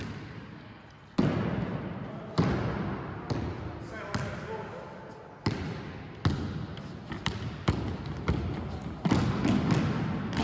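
Basketball dribbled on a wooden sports-hall floor: single bounces about a second apart, coming quicker in the second half as the dribble speeds up. Each bounce echoes briefly in the large hall.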